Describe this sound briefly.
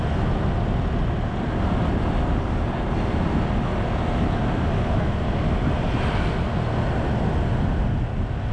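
Steady wind rush buffeting the microphone, mixed with road and engine noise from the moving vehicle carrying the camera.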